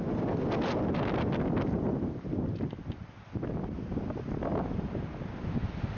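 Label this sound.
wind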